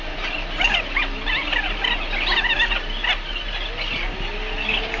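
Many quick, high chirping and squeaking calls from small animals, over a steady low hum.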